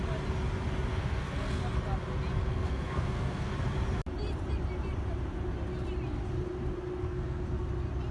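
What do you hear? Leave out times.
Minibus running on the road, heard from inside the cabin: a steady low engine and road rumble, with passengers' voices chattering faintly over it.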